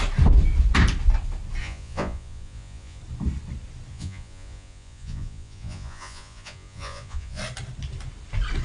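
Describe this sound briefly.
Knocks and rattles of a pop-up green screen and its stand being handled as it is raised.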